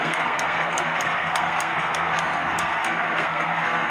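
Bouncing-girl cuckoo clock's verge movement, driven by its coiled-spring pendulum, ticking with light, sharp ticks several times a second. The spring lever is still not quite adjusted properly, so the clock is not yet in beat.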